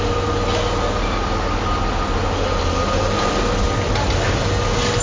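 Heavy scrapyard machinery running steadily: a continuous low engine rumble with a steady high whine over it, and a few faint metallic knocks.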